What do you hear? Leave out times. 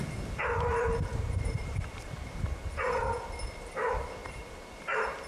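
Basset bleu de Gascogne hound baying on the scent of a rabbit.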